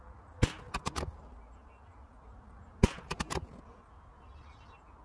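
Savage Mark II FV .22 LR bolt-action rifle firing three shots about two and a half seconds apart, the last near the end. After each of the first two shots come a few quick, quieter clicks of the bolt being cycled.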